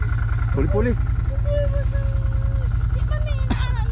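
Can-Am Commander side-by-side's V-twin engine idling with an even, low throb.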